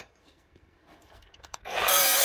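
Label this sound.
mitre saw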